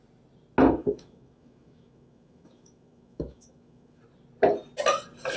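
Glass bottles and stainless-steel cocktail shaker tins set down with two sharp knocks. Near the end comes a dense run of clinking and rattling as the shaker tins are handled and fitted together.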